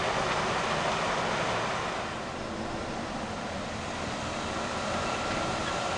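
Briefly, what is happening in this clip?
Heavy farm machinery running at a maize harvest.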